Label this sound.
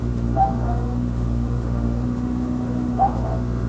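dog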